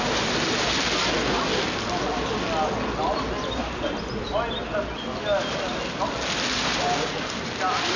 Altstadt-Nord, Köln, Deutschland - Demonstration of brown coal miners
500 workers from the brown coal industry demonstrate for their workplace which they fear are in danger since the government is pushing for a reduction of CO2 emissions. A representative of the union is speaking.